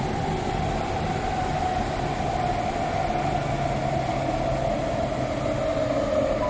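Athens Metro Line 2 train running through a tunnel, heard from inside the carriage: a steady rumble and rush of wheels on rail with a whine that slowly falls in pitch.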